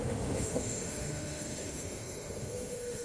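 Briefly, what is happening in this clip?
Škoda InterPanter electric multiple unit passing on the track: a steady rumble of wheels on rail with a few sharp clicks and a thin high whine.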